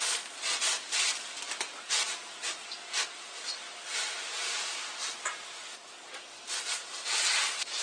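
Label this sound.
wok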